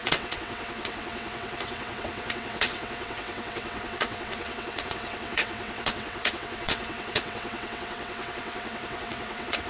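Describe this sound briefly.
Kitchen knife chopping bell pepper on a plastic cutting board.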